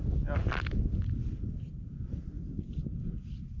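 Wind buffeting the microphone on open ice: a loud, uneven low rumble, with one brief sharper sound less than a second in.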